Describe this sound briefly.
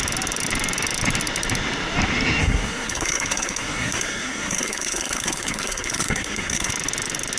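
Fishing reel being wound steadily with a blacktail on the line, its gears whirring and clicking, with two brief pauses in the winding.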